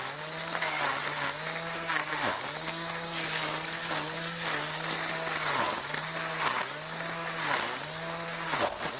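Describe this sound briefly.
Elecicopo 21V cordless string trimmer's electric motor whining as its plastic blades cut tall grass.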